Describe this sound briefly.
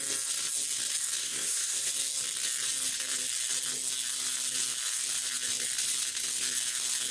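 Tesla coil discharging continuous electric arcs into the air: a steady, loud buzzing crackle of sparks, with a faint pitched hum underneath.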